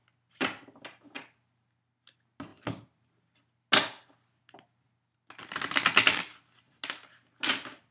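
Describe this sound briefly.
A deck of tarot cards being shuffled by hand: a string of separate slaps and taps.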